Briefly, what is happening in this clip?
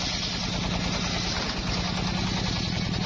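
Homemade circular saw bench ripping teak boards: the large blade runs with a steady low hum, and a high cutting hiss comes and goes as each board is fed through, over several passes.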